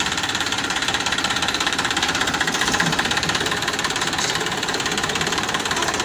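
Massey Ferguson tractor's diesel engine running with a steady, even pulse as it pulls a trolley slowly past.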